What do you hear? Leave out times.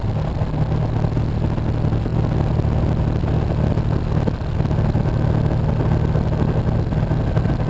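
Semi truck's diesel engine running at highway speed, heard inside the cab with road noise.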